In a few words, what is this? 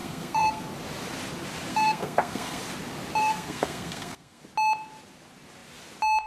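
patient monitor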